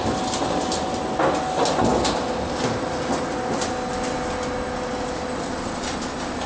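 Ridge cap roll forming machine running: a steady mechanical hum with a faint steady whine, and a couple of light knocks about one and two seconds in.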